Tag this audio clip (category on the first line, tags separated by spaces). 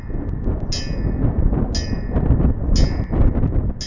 Soundscapes > Nature
wind recording tascam DR05X field